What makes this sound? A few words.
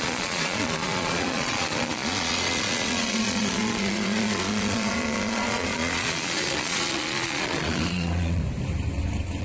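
car engine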